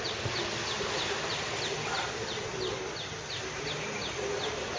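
A bird calling a fast run of short, high notes, each dropping in pitch, about three a second, over the steady wash of small waves breaking on the beach.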